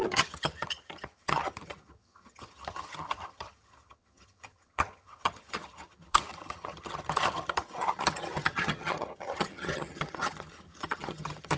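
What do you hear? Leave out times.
Plastic C-pillar trim panel of a 2015+ Honda Fit being worked off its push-in clips: irregular clicks, knocks and rustling of handled plastic.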